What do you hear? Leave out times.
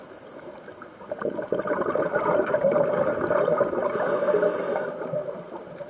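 Scuba diver's regulator breathing underwater: a short hiss on each inhale.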